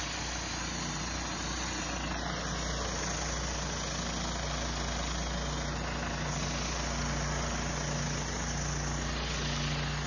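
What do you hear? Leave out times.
Whisper Wash Maxima 36-inch surface cleaner running on concrete: its spinning spray jets make a continuous hiss over the steady running of the pressure washer's engine.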